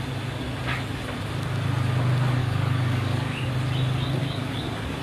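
Low steady motor hum, like a vehicle engine, growing louder through the middle and easing off near the end, with a brief knock about a second in and faint high chirps.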